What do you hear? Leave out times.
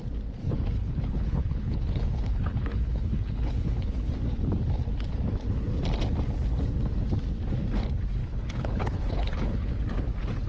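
Wind buffeting the microphone of a camera on a moving mountain bike, a steady low rumble, with scattered small knocks and rattles from the bike going over the trail.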